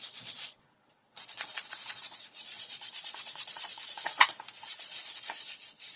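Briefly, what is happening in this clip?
Hand wire brush scrubbing grime and old paint off a Cub Cadet 102 engine's metal. It goes in runs of quick back-and-forth strokes with short pauses between them.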